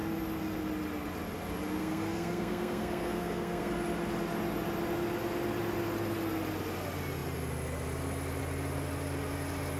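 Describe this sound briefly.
Caterpillar D7 crawler dozer's diesel engine working under load as the blade pushes soil.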